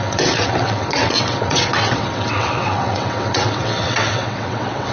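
A spoon stirring thick caponata in a stainless steel pot, scraping and clinking against the metal with a handful of sharp, irregular clinks.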